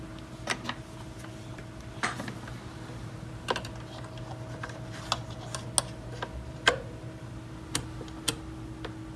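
Irregular sharp clicks, about a dozen, over a steady low electrical hum.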